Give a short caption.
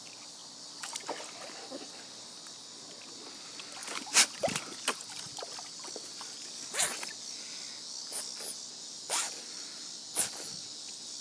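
Steady chirring of insects, with scattered short knocks and rustles.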